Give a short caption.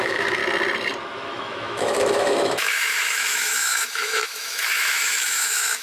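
Wood lathe spinning a 2x4 blank while a turning gouge cuts it round: a steady rough hissing cut over a low hum, with brief breaks where the tool lifts off.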